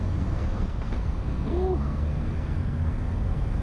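Wind buffeting the camera's microphone while riding a mountain bike along a busy road, over a low traffic rumble. About two seconds in comes one short tone that rises and falls.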